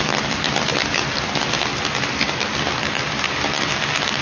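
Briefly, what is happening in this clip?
Heavy rain falling steadily.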